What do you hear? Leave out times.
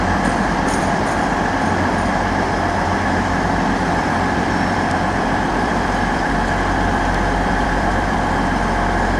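A train's engine or traction equipment runs steadily with a low hum and a few steady whining tones.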